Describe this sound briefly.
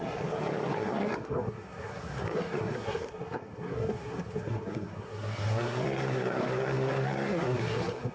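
Vintage car engine revving up and down as it manoeuvres at low speed, its pitch rising and falling again and again.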